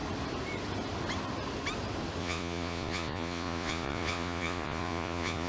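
European starling giving short, high call notes, two or three a second, over a steady background hiss. These are not the starling's usual call.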